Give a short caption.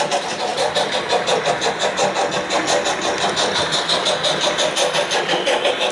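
Gauge 0 model steam locomotive running at steady speed.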